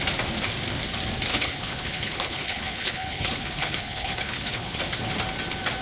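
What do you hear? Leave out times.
Hail pelting down on pavement and parked cars.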